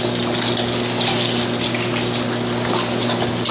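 American Staffordshire Terrier chewing and gnawing on a raw turkey, faint irregular wet clicks and ticks of teeth and jaws on meat and bone, over a steady low hum.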